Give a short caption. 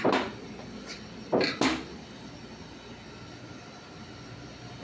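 Cast-iron gas burner parts clanking and knocking against a stainless steel range as they are handled and set down.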